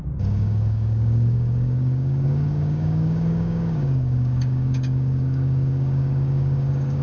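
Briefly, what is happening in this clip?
The 5.3L LM7 V8 of a 1999 Chevy Silverado through a Cherry Bomb Salute straight-through muffler.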